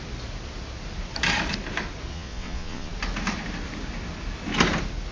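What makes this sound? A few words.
DVD handling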